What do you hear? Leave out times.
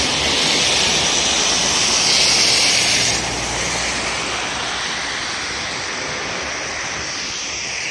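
Street traffic on a snowy road: a steady hiss of vehicles and tyres.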